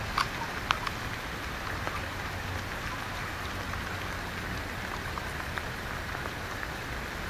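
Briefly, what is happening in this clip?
Steady rain falling, an even hiss of drops.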